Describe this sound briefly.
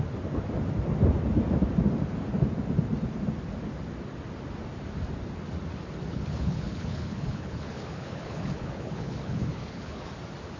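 Heavy rain pouring steadily, with thunder rumbling several times through it.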